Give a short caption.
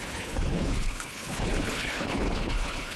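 Film soundtrack of a violent thunderstorm: heavy, driving rain with deep rolling thunder.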